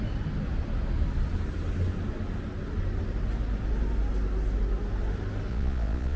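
City street traffic: a low vehicle engine rumble with road noise, easing off near the end.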